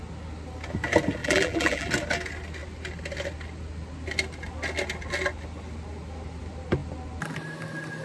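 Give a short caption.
Typing on a computer keyboard: quick runs of keystrokes.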